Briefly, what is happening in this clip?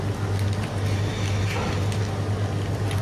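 Gloved hands working a coiled recoil-starter spring and a binder clip into a pull-starter housing: soft rubbing and handling noise with a few small sharp clicks, over a steady low hum.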